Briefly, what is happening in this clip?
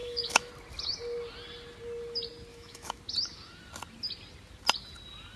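Kitchen knife cutting through pieces of root onto a wooden chopping board.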